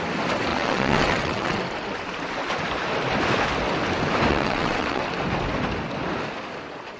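A loud, even rushing noise with no clear tone, swelling twice and fading out near the end.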